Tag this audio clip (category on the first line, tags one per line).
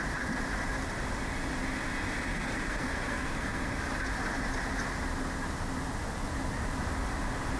Soundscapes > Nature
alice-holt-forest
artistic-intervention
natural-soundscape
sound-installation
nature
modified-soundscape
Dendrophone
phenological-recording
weather-data
field-recording
soundscape
data-to-sound
raspberry-pi